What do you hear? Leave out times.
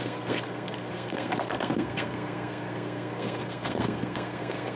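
Packaging of a boxed iPad being handled and opened.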